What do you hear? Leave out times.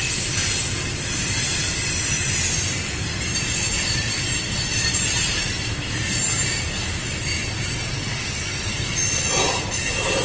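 Loaded coal train's hopper cars rolling past: a steady rumble of steel wheels on rail, with high-pitched wheel squeal coming and going.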